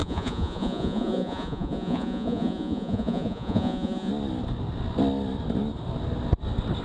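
Dirt bike engine on a trail ride, revving up and down repeatedly as the throttle is worked, over a steady rush of low noise. One sharp knock comes about six and a half seconds in.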